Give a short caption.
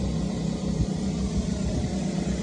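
A steady low mechanical rumble and hum.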